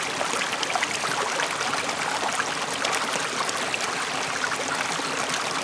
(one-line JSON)
{"title": "Walking Holme downstream", "date": "2011-04-18 11:44:00", "description": "The stream winds its way to a small stone bridge", "latitude": "53.54", "longitude": "-1.84", "altitude": "348", "timezone": "Europe/London"}